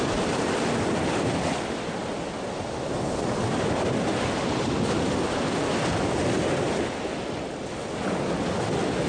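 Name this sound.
waves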